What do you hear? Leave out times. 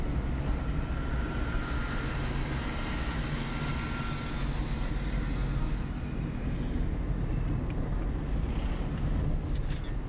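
Steady rumble of a moving car heard from inside the cabin: engine and tyre noise heavy in the low end, with the surrounding road traffic around it.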